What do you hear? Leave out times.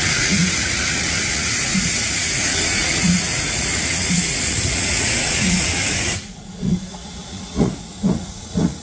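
LMS Stanier Mogul 2-6-0 steam locomotive No. 13268 pulling away.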